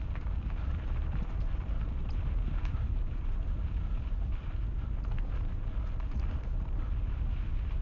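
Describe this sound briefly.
Mountain bike ridden over a rough trail: a steady, heavy low rumble of wind and trail vibration on the microphone, with scattered clicks and rattles from the bike.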